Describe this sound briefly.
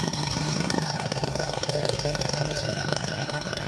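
Victa backpack mist-blower sprayer's small two-stroke engine running steadily at low speed.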